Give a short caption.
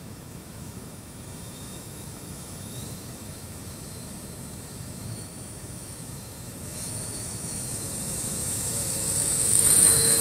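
Radio-controlled Bell 206 JetRanger scale model helicopter flying past.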